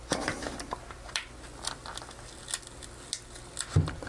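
Plastic snap-fit clips and casing of a laptop battery pack clicking and creaking as the metal cover is pulled away from the plastic frame. Scattered sharp clicks come at uneven gaps, and the loudest snap, with a dull knock, comes about four seconds in.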